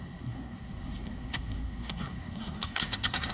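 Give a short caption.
Fingers poking and pressing glossy metallic slime, making sharp clicks and pops.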